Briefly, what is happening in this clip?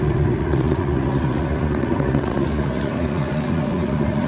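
Steady low mechanical hum with a faint held tone, as of background machinery, with a few light clicks from handling.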